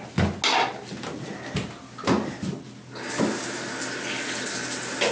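A few sharp knocks and clatters, then a bathroom sink tap turned on about three seconds in, water running steadily into the porcelain basin.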